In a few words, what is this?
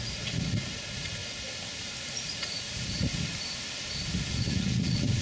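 cricket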